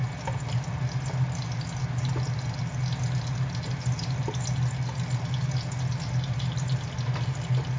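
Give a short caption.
A washing machine running, a loud steady low hum with water noise.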